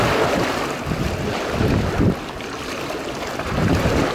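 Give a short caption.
Wind buffeting the microphone over small waves washing against shoreline rocks.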